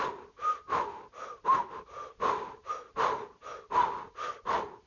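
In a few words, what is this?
breathing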